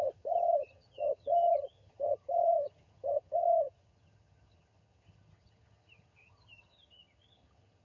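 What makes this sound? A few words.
dove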